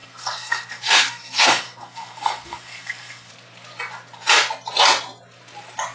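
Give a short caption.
Foil wrappers of Topps Chrome trading-card packs crinkling and tearing as packs are ripped open one after another.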